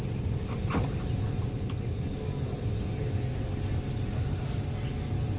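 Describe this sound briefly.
Steady low rumble inside a stationary KHI C151 MRT train car at the platform.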